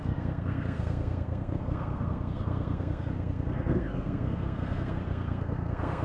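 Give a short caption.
Motorcycle engine running while riding along.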